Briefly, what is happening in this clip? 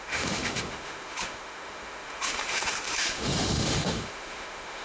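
Handling noises of a Surface Pro 9 tablet being moved on a perforated screen-separator plate.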